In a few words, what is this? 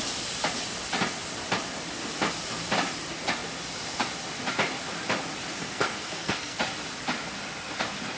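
steam train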